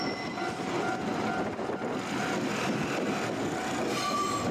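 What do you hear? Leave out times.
A JR Kyushu 787 series electric train, the '36ぷらす3' set, rolling past at low speed. Its wheels clatter over rail joints and points in a steady running noise. Brief high wheel squeals come here and there.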